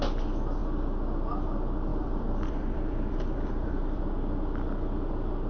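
Rear-mounted diesel engine of a Mercedes-Benz Citaro city bus idling steadily while the bus stands at a stop.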